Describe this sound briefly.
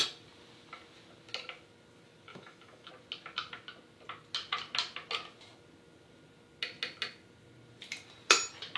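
Wooden chopsticks beating egg and dashi in a glass measuring jug, in runs of quick light ticks against the glass.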